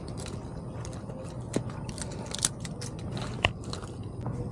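Crunchy, irregular footsteps on grass and pebbles, with clothing brushing close to the mic, over a low steady background rumble.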